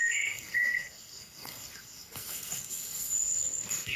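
Small birds chirping in short gliding notes, with a thin steady high-pitched tone at times and a few faint clicks.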